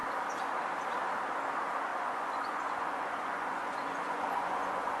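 Class 66 diesel-electric locomotive's two-stroke V12 engine working under power as a convoy of locomotives approaches: a steady running noise with a low engine hum that grows clearer about halfway through. A few faint bird chirps sound above it.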